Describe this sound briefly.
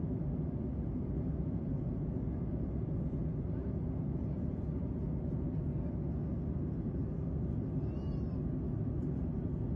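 Steady low drone of an airliner cabin in flight, the engine and airflow noise of the plane.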